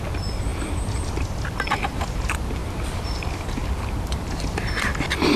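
Knife and fork clicking and scraping against a plate, with a few sharp clinks (the sharpest just after four and a half seconds in), and a man chewing his food.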